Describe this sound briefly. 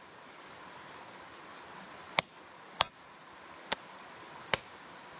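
Creek water running steadily, broken by about ten sharp slaps at uneven intervals as wet leather moccasins are slapped together over the water.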